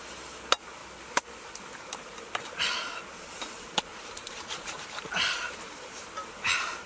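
Machete blade working the husk of a green coconut: several sharp knocks as it strikes, then three short scraping cuts through the fibrous husk.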